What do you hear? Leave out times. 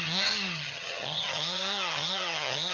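Stihl two-stroke chainsaw running, first held at steady high revs.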